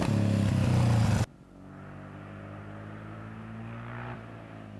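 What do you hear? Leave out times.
Honda XR650R's big liquid-cooled single-cylinder four-stroke engine on the throttle as the motorcycle is ridden toward and past, in three passes that each cut off suddenly. Each pass builds from far off to loud, the engine note rising and falling as the throttle is worked.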